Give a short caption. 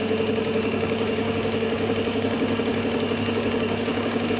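Electric mixer running steadily at one speed, its twin beaters whisking thick chocolate cake batter.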